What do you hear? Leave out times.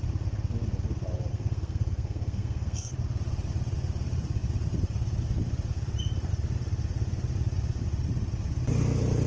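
Motorcycle engine running steadily.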